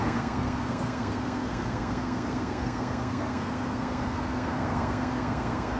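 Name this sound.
ambient noise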